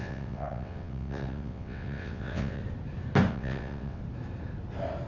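A man breathing hard through push-ups, with short nasal exhales, and one sharp knock about three and a half seconds in.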